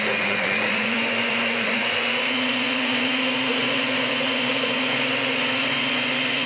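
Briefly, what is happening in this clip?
Osterizer 8-speed blender with a metal-on-metal drive running loud, blending pineapple pieces into a thick mix.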